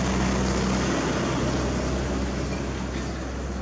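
An engine running steadily: a loud, even noise over a low hum.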